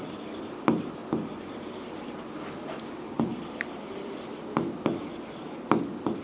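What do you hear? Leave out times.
A marker pen writing on a board: faint, irregularly spaced short strokes and taps of the tip on the surface.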